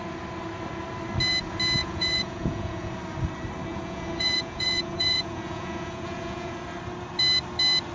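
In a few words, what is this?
drone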